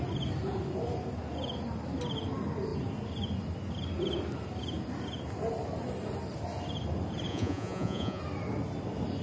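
An insect chirping outdoors at night in short high chirps, often in pairs, about every half second, over a steady low background rumble.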